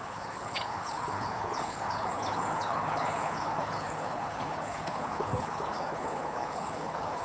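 Steady outdoor background noise, with a small bird repeating short high chirps over and over, and a couple of faint knocks, about half a second in and past the middle.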